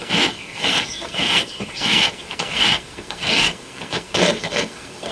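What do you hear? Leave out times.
Hand file rasping across the saw-cut edge of a small metal angle bracket held in a bench vise, deburring the cut.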